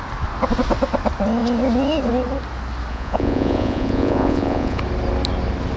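Chicken clucking in a quick run of short notes, then a wavering, drawn-out call. About halfway through, a steady low hum starts and holds.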